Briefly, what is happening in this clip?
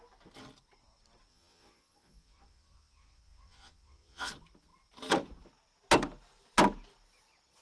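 Small sledgehammer striking the top of a steel rebar stake, driving it down through bamboo poles.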